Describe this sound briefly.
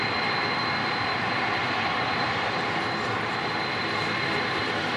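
Boeing 747-400F jet engines running steadily: a dense roar with a thin high whine held over it, swelling and easing slightly.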